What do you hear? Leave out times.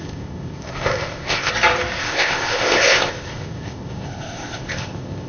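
A tangle of copper motor-winding wire tipped into a metal tin on a scale.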